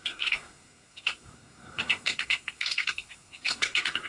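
Computer keyboard keys typed: a few scattered keystrokes, then a quicker run of clicks in the second half as a terminal command is typed.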